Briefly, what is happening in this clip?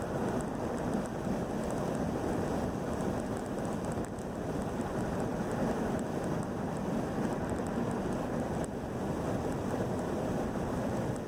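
Steady rushing road and wind noise heard inside a car cruising at highway speed, with tyre roar and wind blending into one even noise.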